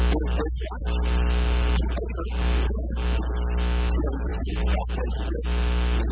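Loud, steady electrical mains hum on the recording, with a man's voice partly buried under it.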